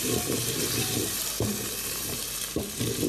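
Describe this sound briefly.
Spice paste frying in hot oil in a pan, sizzling loudly, stirred with a wooden spatula that knocks against the pan a few times.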